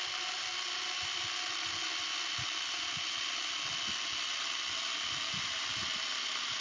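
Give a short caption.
Angle grinder fitted with a chainsaw bar-and-chain attachment, running at steady speed with a high-pitched whine as its chain cuts through a log.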